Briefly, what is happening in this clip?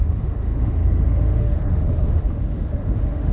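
Motorcycle riding at a steady road speed: its engine running under a continuous rush of wind on the microphone.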